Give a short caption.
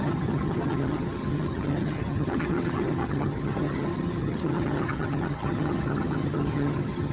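A coin scratching the coating off a scratch-off lottery ticket, in several short bursts of rasping strokes with pauses between, over a steady low background hum.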